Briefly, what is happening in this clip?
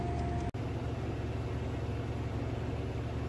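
Steady low hum of a running kitchen appliance.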